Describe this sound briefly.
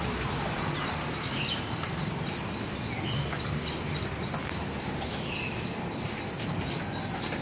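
Outdoor morning ambience of birds calling.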